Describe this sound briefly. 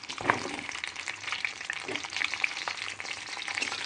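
Whole peeled pointed gourds (potol) frying in hot oil in a kadai.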